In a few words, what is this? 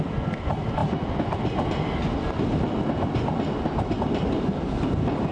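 train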